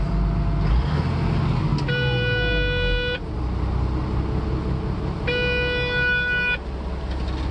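Motor grader's low air pressure warning alarm beeping in long, evenly spaced pulses, about one every three and a half seconds, over the diesel engine running. The brake air system is not charging because the compressor's feed hose has come off.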